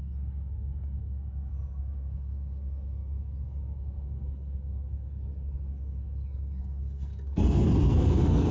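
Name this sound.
farm machinery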